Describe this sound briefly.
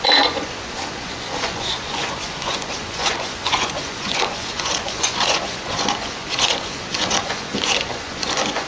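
Hand screwdriver driving a small pan-head sheet-metal screw through an aluminum wheel bracket into wood: faint repeated ticks and scrapes as the screw turns.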